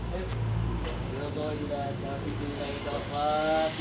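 A man's voice in long, drawn-out chanted syllables, typical of a group prayer being led aloud. A low rumble underlies the first second or so.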